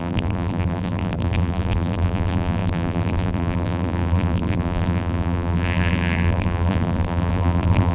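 A cat eating wet food and dry kibble from a bowl: many small chewing clicks and crunches over a steady low background rumble.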